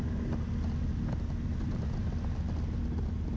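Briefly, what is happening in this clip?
Steady drone of a high-wing light airplane's engine and propeller in cruising flight, heard from inside the cabin.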